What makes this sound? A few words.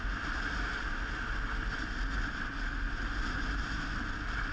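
wind noise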